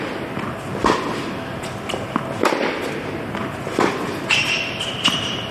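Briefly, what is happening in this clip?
Tennis rally on an indoor hard court.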